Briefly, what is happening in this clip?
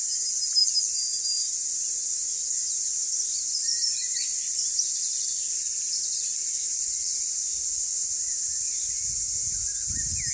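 Small birds chirping and calling faintly over a steady high hiss.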